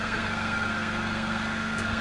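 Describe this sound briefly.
Off-road 4x4's engine running at low, steady revs.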